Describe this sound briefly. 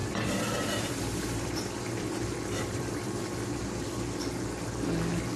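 Mapo tofu sauce simmering in a stainless steel wok over a gas burner, with a steady low hum underneath.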